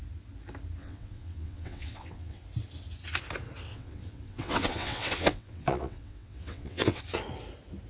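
Paper lottery scratch tickets being handled and swapped by cotton-gloved hands: a series of short rustles and light taps, the longest rustle about four and a half seconds in.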